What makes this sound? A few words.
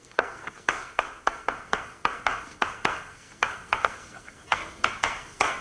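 chalk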